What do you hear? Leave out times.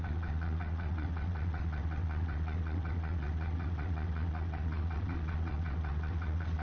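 Small tractor's engine idling steadily, with a fast, even knock.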